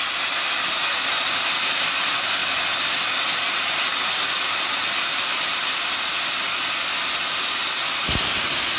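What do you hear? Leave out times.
Compressed natural gas hissing out under high pressure through the manually opened valve on a DAVY MF-50 CNG compressor's outlet panel.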